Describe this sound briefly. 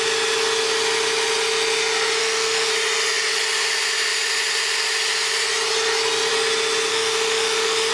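Cylinder-head flow bench running steadily during a flow test, its motor drawing air through a ported Studebaker cylinder head's intake port past a partly opened valve.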